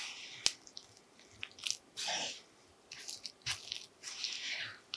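A spatula stirring flour and liquid in a wooden bowl, working it into a shaggy dough: a series of short, crunchy scraping strokes, with one sharp click about two-thirds of a second in.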